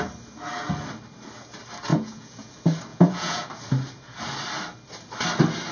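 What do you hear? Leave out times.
Sheet-metal housing of a furnace squirrel-cage blower bumping and scraping against a plywood box as it is squeezed in: irregular knocks, thuds and rubbing.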